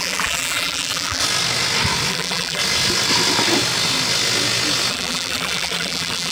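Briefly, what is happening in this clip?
A few light knocks and clicks from handling.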